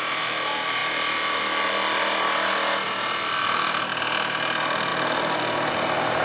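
Automatic CNC wood lathe running, its air-cooled spindle cutter machining a turning wooden workpiece: a steady whine with several held tones over a dense hiss.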